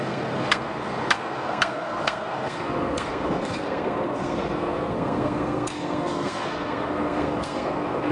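A heavy drop weight strikes a dished boron steel disc blade in an impact test with one sharp, ringing metal clang, then bounces four more times, each hit quicker and fainter. Steady factory machinery noise with a low hum continues afterwards.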